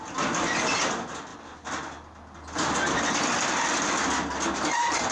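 Roll-up steel shutter pushed up by hand, its slats rattling and clattering as they roll up. It goes up in two long runs with a short pause about one and a half seconds in, and the noise drops off near the end.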